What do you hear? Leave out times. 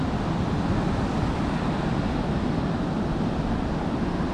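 Surf breaking and washing onto the beach, with wind buffeting the microphone in a steady low rumble.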